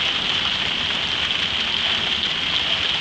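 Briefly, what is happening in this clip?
Steady rain hissing during a thunderstorm.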